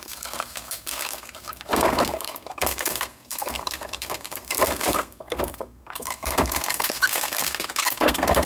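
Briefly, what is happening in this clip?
Plastic packaging crinkling and rustling in irregular bursts as frozen-food items are handled and sorted, with a few sharper knocks of containers being set down.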